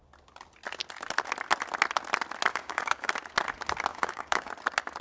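A small crowd applauding: many quick hand claps start about a second in and die away just before the end.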